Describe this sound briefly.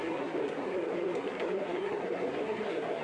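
O-scale three-rail model of a Krauss-Maffei ML-4000 diesel-hydraulic locomotive running steadily on the track. Its onboard sound system plays a diesel engine sound over the rumble of the wheels, with faint clicks from the rails.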